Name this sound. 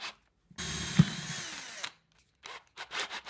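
power drill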